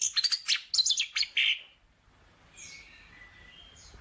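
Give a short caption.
Chestnut-capped thrush (anis kembang) singing.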